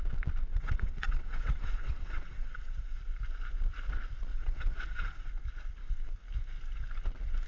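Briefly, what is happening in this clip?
Mountain bike ridden downhill over a rough dirt forest trail: tyres rolling and the bike rattling, with wind buffeting the microphone and a few sharp knocks from bumps.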